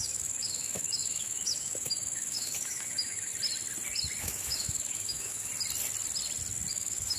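Outdoor insect chorus: a steady high-pitched drone, with a short chirp repeated about two to three times a second. Faint rustles and knocks of peanut plants being handled sit underneath.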